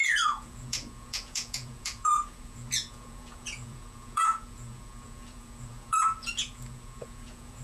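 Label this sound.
parrot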